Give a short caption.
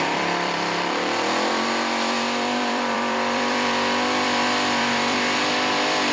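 A modified pulling tractor's twin supercharged V8 engines at full throttle under load.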